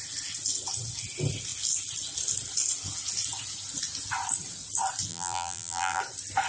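Butter melting and sizzling faintly in a hot nonstick pan, a light crackling hiss, with a steel spoon scraping lightly over the pan as it spreads the butter.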